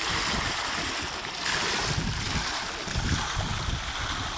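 Water spilling steadily over the infinity edge of a pool and splashing into the trough below, with gusts of wind rumbling on the microphone.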